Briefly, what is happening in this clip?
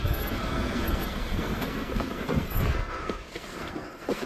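Mountain bike rolling down a dirt singletrack trail: wind rushing over the action camera's microphone, with the tyres and bike rattling over the uneven ground.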